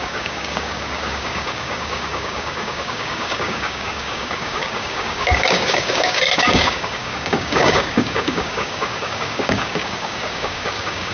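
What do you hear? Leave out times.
A dog panting steadily, with several knocks and thumps.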